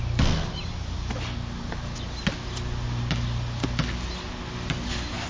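A basketball being dribbled on an asphalt driveway: about seven sharp, single bounces, roughly once a second and unevenly spaced.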